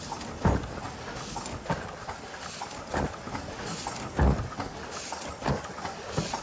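Automatic three-layer disposable face mask making machine running: its mechanism knocks with a sharp clack about every second and a quarter, over a steady hiss.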